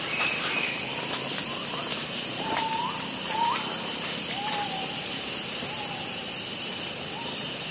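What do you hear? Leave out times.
Tropical rainforest insect chorus: a dense, steady, high-pitched shrilling with a fast pulse.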